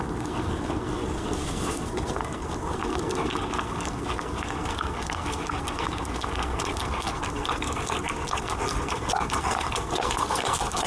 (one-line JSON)
{"title": "Téno, Pluneret, France - Mud sound and surroundings", "date": "2018-07-24 10:23:00", "description": "Mud sound. A curious dog quickly arrives and stay close to recorder and run away. Voices from hikers. Nearby highway traffic noise, continuous. Wind noise towards the end.\nBruit de vase. Un chien curieux cours vers l’enregistreur et reste à proximité pendant un instant puis repars. Voix de marcheurs. Bruit d’autoroute proche, continue. Bruit de vent sur la fin", "latitude": "47.67", "longitude": "-2.93", "altitude": "4", "timezone": "Europe/Paris"}